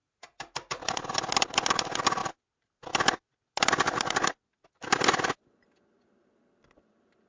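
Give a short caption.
A hand tool is worked against a brass eyelet set in a pressed-steel toy car chassis to fix it in place. After a few light taps, there are several bursts of rapid, rasping metal clicks.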